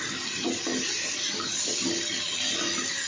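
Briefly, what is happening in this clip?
Potato chunks sizzling as they fry in hot oil and spice paste in a non-stick wok, turned with a wooden spatula: a steady hissing sizzle.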